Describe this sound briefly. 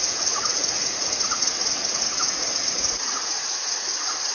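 Outdoor forest ambience with no voices.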